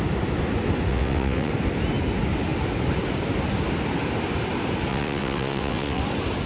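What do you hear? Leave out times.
Steady rushing noise of surf and wind, with no distinct events.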